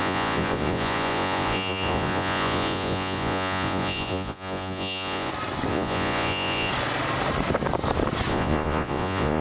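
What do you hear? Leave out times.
Motorcycle engine running under way through busy street traffic, loud and rough, with a few brief dips in level.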